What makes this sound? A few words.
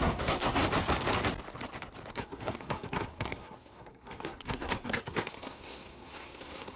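plastic bag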